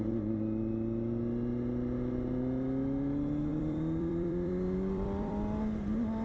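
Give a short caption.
2005 Kawasaki ZX6R's 636cc four-cylinder engine running through a Yoshimura exhaust under hard riding. Its note climbs and falls with the throttle.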